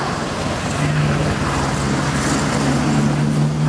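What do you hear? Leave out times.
An engine running off-picture.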